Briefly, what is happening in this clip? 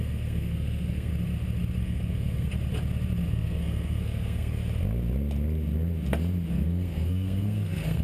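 4x4 truck engine idling steadily.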